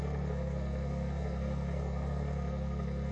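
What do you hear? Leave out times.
McLaren Artura's 3.0-litre twin-turbo V6 starting up.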